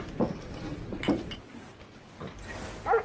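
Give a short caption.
Clinks and knocks of glasses and chips over a busy room's murmur.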